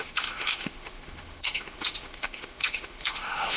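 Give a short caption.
Close-miked chewing.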